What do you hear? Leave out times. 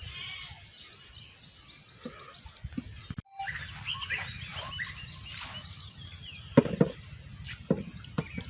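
Many small birds chirping and singing, over a steady low rumble of outdoor background noise. A few sharp knocks stand out.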